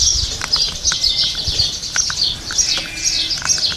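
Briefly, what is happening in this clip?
Many small birds chirping continuously in quick, high chirps.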